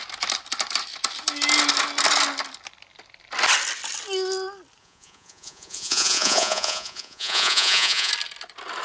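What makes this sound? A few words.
marble run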